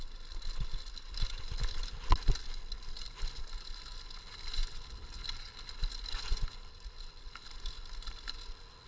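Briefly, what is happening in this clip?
Mountain bike descending a dirt forest trail at speed: wind buffeting the microphone, with the uneven rumble and rattle of the bike over the ground.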